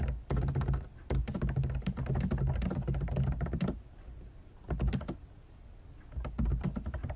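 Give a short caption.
Typing on a computer keyboard.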